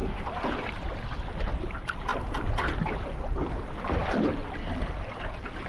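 Wind buffeting the microphone aboard a drifting boat, with a few light clicks between two and three seconds in and a short, louder knock about four and a half seconds in.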